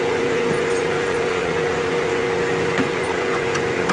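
Steady hum from a running fan or motor, with two light clicks about three and four seconds in as a wire is fastened to a switch's screw terminal.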